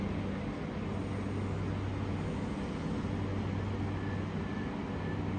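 Diesel railcar's engine running with a steady low hum as it draws up and stands at the platform. A faint intermittent high beeping comes in near the end.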